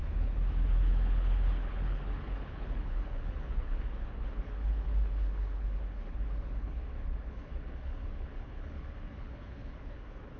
Altstadt, Düsseldorf, Deutschland - Düsseldorf, parking garage
Inside an almost empty parking garage. The deep resonating sound of car motors in the distant, steps and a car starting and exiting the level.
This recording is part of the exhibition project - sonic states
soundmap nrw - topographic field recordings, social ambiences and art places